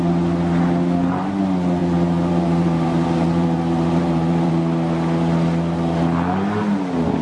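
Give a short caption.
Engine running steadily under way, its pitch dipping and recovering a few times with throttle changes.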